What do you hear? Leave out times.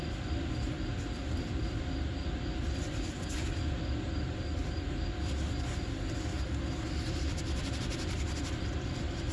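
Steady low background rumble with a faint steady hum, and faint scattered clicks and rustles as small hose fittings, washers and a rag are handled.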